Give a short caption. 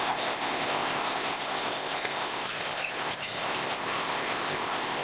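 Glass vial forming machine running: a steady hiss from its gas burners, with scattered clicks and clinks from the rotating mechanism over a faint low hum.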